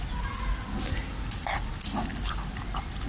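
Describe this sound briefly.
American cocker spaniel biting and chewing a soft peeled banana held in a hand, faint irregular chewing clicks.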